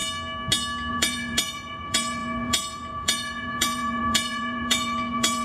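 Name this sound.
crossing bell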